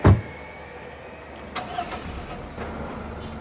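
A car door shuts with a single loud thump about a third of half a second in, then a vehicle engine runs with a low, steady rumble as vehicles pull away.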